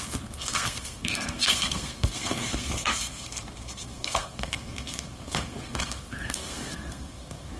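Hands handling thin paper glitter sticker headers and the planner page: a run of about eight faint, sharp clicks and short peeling and crinkling sounds, unevenly spaced.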